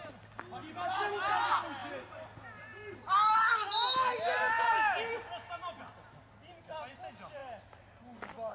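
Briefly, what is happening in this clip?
Footballers shouting and calling to each other during play, in several loud bursts, with a few sharp thuds of a football being kicked.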